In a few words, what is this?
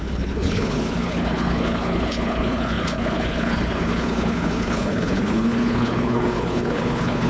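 vehicle engine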